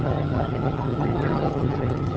Av. Auro Soares de Moura Andrade - Barra Funda, São Paulo - SP, 01156-001, Brasil - interior do vagão de trêm
captação estéreo com microfones internos
São Paulo - SP, Brazil